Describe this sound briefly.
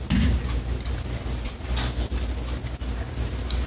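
Small hard toys clacking.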